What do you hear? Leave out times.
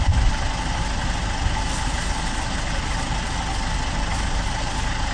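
A vehicle engine idling steadily, heard from on board.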